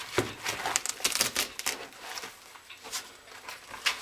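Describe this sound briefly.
A shredded Nike LeBron high-top sneaker being handled and pulled at, its torn upper and mesh making scratchy rustling in irregular bursts with short pauses.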